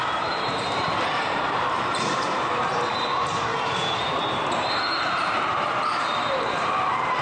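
Volleyballs being struck and bouncing, with sneaker squeaks and players shouting from many courts, all blending into the echoing din of a large tournament hall. A few sharp ball contacts stand out in the middle.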